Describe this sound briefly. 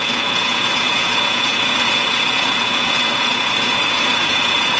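Enco horizontal metal-cutting bandsaw running, its blade cutting steadily through a large round metal bar under a coolant drip. A continuous even cutting noise with a steady high whine.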